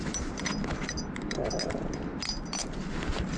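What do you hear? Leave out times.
A person moving and handling things on the forest floor: irregular snaps, knocks and rustles of twigs and leaves.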